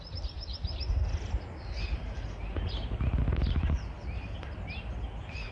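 Small birds chirping over a low outdoor rumble, with a quick high trill near the start. A single sharp click comes about three and a half seconds in, where the rumble is loudest.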